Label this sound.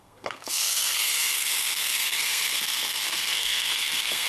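frying steak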